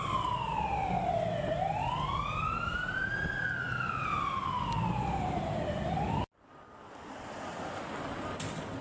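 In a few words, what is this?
fire truck siren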